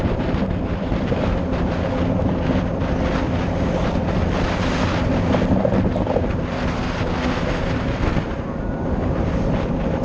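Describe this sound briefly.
Engine of the vehicle carrying the camera running at a steady cruise, under heavy wind rumble on the microphone.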